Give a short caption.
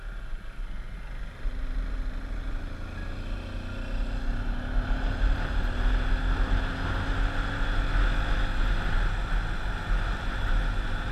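A vehicle engine heard from on board, under heavy wind rumble on the microphone.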